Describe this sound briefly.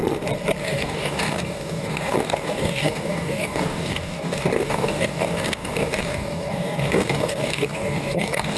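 Dishwasher rinse cycle heard from inside the tub: water spraying against the racks and walls over the steady hum of the wash pump.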